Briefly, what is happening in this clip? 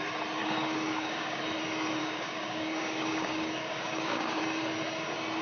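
Electric hand mixer running steadily at one speed, its beaters churning thick butter-cake batter in a stainless steel bowl as flour is beaten in.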